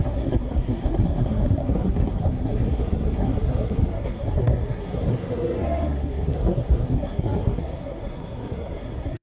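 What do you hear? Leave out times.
Wind rushing over the microphone of a camera mounted on a moving Honda CBF125 motorcycle.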